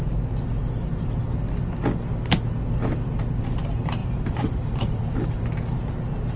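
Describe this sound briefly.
Trading cards being flipped through by hand.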